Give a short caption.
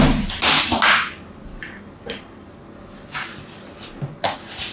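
Kinetic sand being scraped and crumbled by hand and with a small blade, in short soft hissing scrapes.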